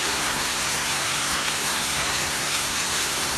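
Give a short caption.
Heavy typhoon rain falling as a steady hiss.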